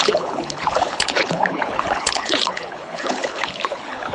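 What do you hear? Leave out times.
Sea kayak paddle strokes dipping into the water over and over, with splashing and water dripping off the paddle blades.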